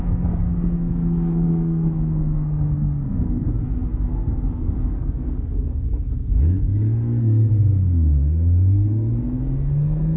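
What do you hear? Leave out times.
1978 Datsun 280Z's straight-six engine and exhaust under way, its pitch climbing steadily through the gears and stepping down at each shift.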